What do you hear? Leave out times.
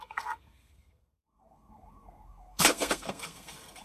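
Shards of a broken green glass bottle clinking and ringing briefly as they are handled and set down on a tile floor.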